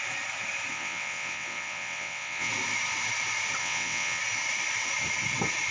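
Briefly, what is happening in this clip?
Large vertical sawmill band saw running, a steady loud hiss with a high whine as planks are ripped on it.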